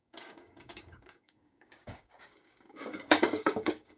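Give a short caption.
Metal corner picture-frame clamps clicking and rattling as they are fitted and adjusted on plywood boards, with knocks from the boards being handled.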